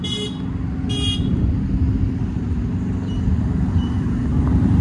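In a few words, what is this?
motor vehicle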